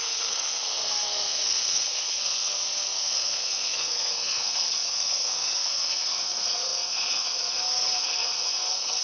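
Electric blender motor running steadily, blending margarine into flour for pastry, with a high whine that drops slightly in pitch. It cuts off suddenly at the very end.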